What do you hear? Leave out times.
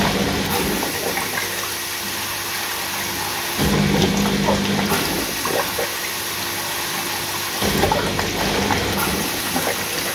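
Neff S54E53X1EU dishwasher running.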